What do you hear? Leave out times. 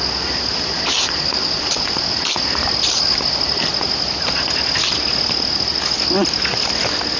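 Insects trilling steadily on one high pitch, with a few scattered clicks and scuffs of footsteps on grass and gravel.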